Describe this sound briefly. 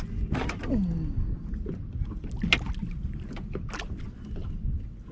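Small waves slapping against a bass boat's hull, with wind on the microphone. A few short splashes and knocks come as a hooked bass is fought at the boat's side and lifted out by hand.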